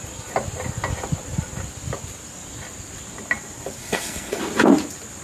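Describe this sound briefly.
Honda CM125T's metal clutch cover being handled and seated onto the engine crankcase over a new gasket: scattered light clicks and knocks of the cover against the engine.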